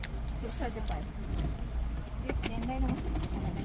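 Soft chewing and small wet mouth clicks of a person eating ripe marang fruit, over a steady low hum, with a faint voice briefly near one second and again about three seconds in.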